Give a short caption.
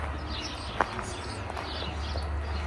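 Songbirds chirping and singing: many short, quick chirps, faint. A few sharp taps.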